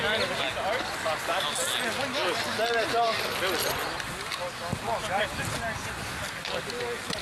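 Men's voices talking and calling out on an outdoor sports field between plays. From about four and a half seconds in, three or four sharp clicks are heard.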